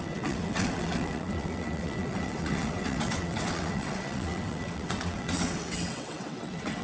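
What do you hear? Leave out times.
Autorack freight cars rolling past: a steady rumble of steel wheels on rail, with irregular clacks as the trucks cross rail joints and a thin, steady high wheel squeal.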